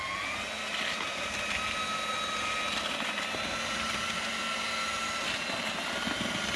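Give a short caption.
Eibenstock twin-paddle mortar mixer drill starting up and running, whisking hot-mixed quicklime and sand mortar in a galvanised metal dustbin.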